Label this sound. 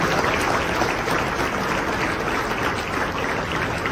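applause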